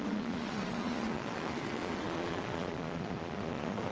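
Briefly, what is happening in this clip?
Steady street traffic noise: a constant rush of passing vehicles, with low engine hums coming and going.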